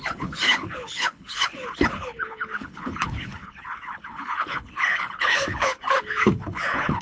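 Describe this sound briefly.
Meat chickens clucking and calling in a busy commotion as they are caught from a pasture pen and loaded into plastic poultry crates, with sharp knocks from crate handling.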